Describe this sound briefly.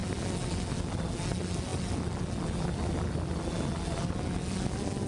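Quadcopter drone's motors and propellers buzzing steadily, heard from the drone's own onboard camera, with wind rushing over the microphone.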